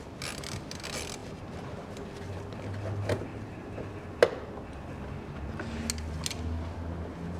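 Hose clamp on a plastic air intake duct being loosened with a hand driver: faint scraping and a few sharp clicks, the loudest about four seconds in, over a low steady hum.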